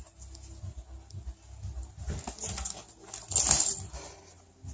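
Footsteps and a small dog's paws on a wooden floor, with one brief clinking rattle, the loudest sound, about three and a half seconds in.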